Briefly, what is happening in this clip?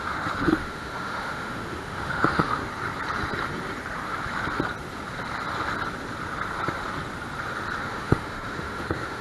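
Shallow river water running steadily over a riffle.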